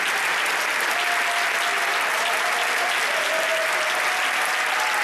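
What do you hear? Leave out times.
A large concert audience in a theatre applauding steadily, with continuous clapping throughout.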